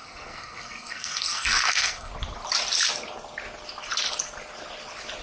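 Hands splashing and sloshing through shallow muddy water while groping for fish. Three splashes come about a second apart, the first and loudest about two seconds in.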